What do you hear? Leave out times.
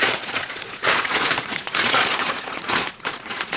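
Foil wrapper of a Panini Adrenalyn XL mega starter pack crinkling as it is torn open by hand.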